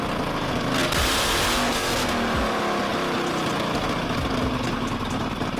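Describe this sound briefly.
Performance-built Predator 670cc V-twin engine running loud through open straight headers on a bench, with its throttle worked by hand at the cable.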